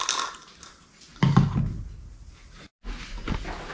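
Light handling noise and one soft thud about one and a half seconds in, as of a plastic supplement tub set down on a wooden table. The sound cuts out abruptly near the end.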